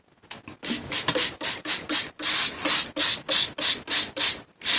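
Spray bottle squirting coffee onto a sheet of paper: about fifteen quick squirts, roughly four a second, starting about a second in.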